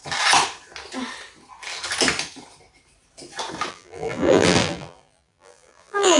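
Cardboard box of drinking glasses being opened and handled: flaps pulled apart and the box knocked about, with several short knocks, the loudest about four seconds in.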